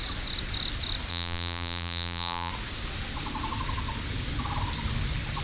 Trail, Stream, Cicadas, Frogs calling, Sony PCM D50 + Soundman OKM II
新北市 (New Taipei City), 中華民國